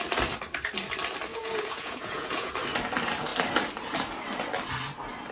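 Plastic potato chip bags crinkling as hands dig into them for chips, a quick run of small crackles.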